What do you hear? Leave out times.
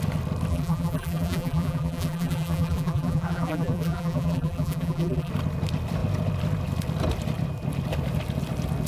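Motor of a boat running steadily, a constant low hum that does not change.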